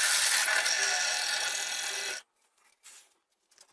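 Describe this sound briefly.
Bench drill press running with a Forstner bit boring into a walnut board, a steady motor hum under the cutting noise. It comes in three long stretches that each start and stop abruptly.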